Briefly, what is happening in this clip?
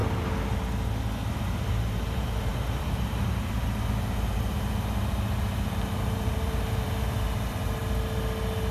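Komatsu PC490HRD-10 high reach demolition excavator's diesel engine and hydraulics running as the upper structure slews round. A steady tone comes and goes over the engine.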